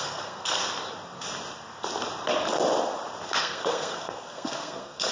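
Footsteps on a bare concrete floor in an empty drywalled room, one step roughly every second or less, with one louder knock a little before the middle.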